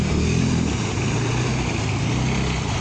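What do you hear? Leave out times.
Quad bike (ATV) engine revving up and down as it ploughs through shallow icy water, with water splashing and churning around the wheels.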